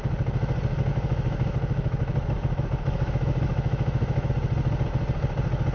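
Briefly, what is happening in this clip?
Ducati 1299 Panigale's Superquadro V-twin idling steadily while the bike waits at a stop.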